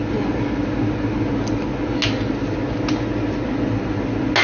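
Steady low mechanical hum of a kitchen fan with a few faint ticks, then near the end a short scrape as a spatula goes into the stainless steel pan of browning pork.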